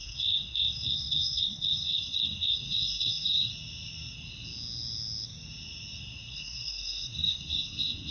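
Crickets chirping at night: one gives a fast run of short, high chirps, about four a second, for the first few seconds and again near the end, over steady high trills from others.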